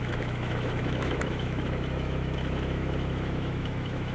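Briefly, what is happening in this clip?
Yamaha Xeon 125 scooter's single-cylinder engine running steadily while riding.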